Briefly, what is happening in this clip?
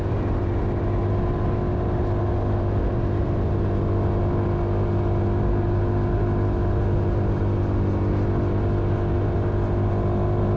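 A vehicle's engine running at a steady speed on the move, a constant drone with no change in pitch or loudness.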